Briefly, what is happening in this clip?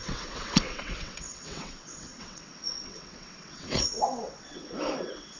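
Rainforest ambience.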